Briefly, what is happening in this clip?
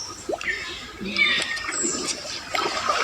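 Water splashing and trickling as a wet kitten is washed by hand in pond water, with irregular small splashes and a few brief high chirps.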